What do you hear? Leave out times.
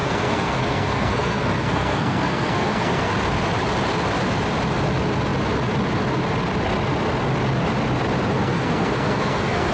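Diesel railcar engines running.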